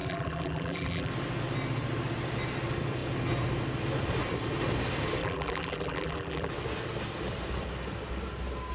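A train running along the track: a steady, loud running noise of the wheels on the rails with a low hum under it, easing slightly near the end.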